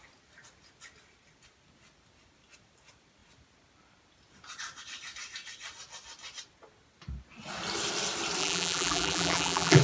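A toothbrush scrubbing on teeth in quick strokes for about two seconds, a dull knock, then the bathroom tap turned on and water running steadily into the sink.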